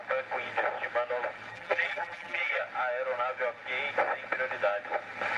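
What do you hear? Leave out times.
Airband regenerative receiver playing through a loudspeaker.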